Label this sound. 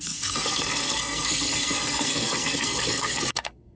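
water tap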